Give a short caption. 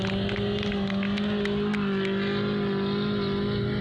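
Off-road rally 4x4's engine running at high, steady revs as it drives through sand.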